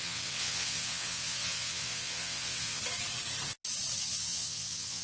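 Salmon fillets sizzling in a hot cast iron skillet: a steady frying hiss that breaks off for an instant about three and a half seconds in.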